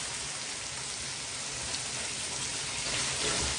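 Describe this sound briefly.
Freshly added mixed vegetables and chicken frying in oil in a metal pot, a steady sizzle, while a wooden spoon stirs them with scattered clicks and scrapes against the pot.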